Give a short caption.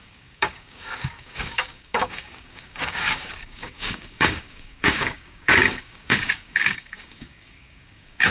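A machete striking and splitting a green bamboo pole: irregular sharp knocks and cracks of the splitting bamboo.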